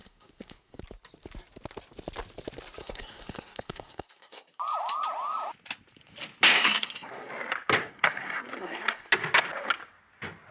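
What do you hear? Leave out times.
Skateboarding on asphalt: wheels rolling over the rough surface, with many sharp cracks from tail pops and board landings.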